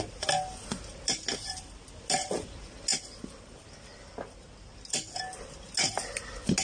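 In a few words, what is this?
hoe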